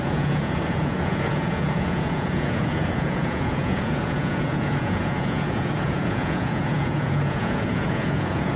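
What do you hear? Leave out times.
CPP cast film production line running: a steady, even machine noise with a low hum and a few faint steady tones over it.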